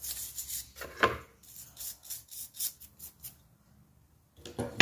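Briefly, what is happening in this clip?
Metal electric-drill parts being scrubbed with a toothbrush and handled in a plastic basin of cleaning liquid: irregular brushing and sloshing, with clinks and a few louder knocks of metal against the basin.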